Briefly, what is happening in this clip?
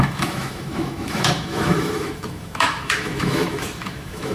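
A stiff, puncture-resistant Schwalbe Marathon Plus wheelchair tire being worked off its rim by hand: low rubbing of the rubber bead against the rim, broken by about half a dozen sharp clicks and snaps.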